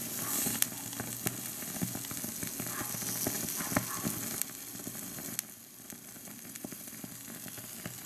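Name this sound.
fuel burner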